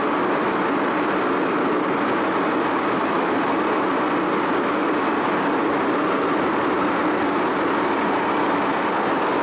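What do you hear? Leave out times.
MTR M-Train electric multiple unit running at steady speed through a tunnel, heard from inside the car. Its wheels and air give a constant rumble and rush, with a faint whine over it.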